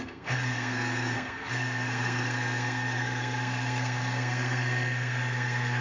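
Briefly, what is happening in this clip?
Flatbed tow truck's PTO-driven hydraulic winch winding its steel cable onto the drum, a steady motor whine.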